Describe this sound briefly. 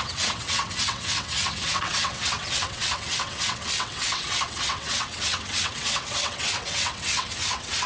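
Trigger spray bottle squirting all-purpose cleaner onto and behind a car wheel rim.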